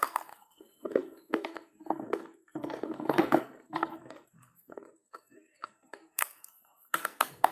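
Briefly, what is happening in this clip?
Slate pencils being bitten and chewed: a series of sharp crunching snaps as pieces are bitten off, with longer stretches of dry crunching chewing in between.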